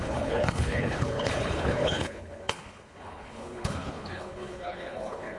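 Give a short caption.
Volleyballs being hit and players' feet landing on a sports-hall floor, heard as repeated short knocks and thuds, with indistinct voices in the hall.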